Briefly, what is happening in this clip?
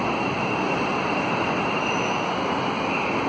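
Steady roar of a metro station concourse.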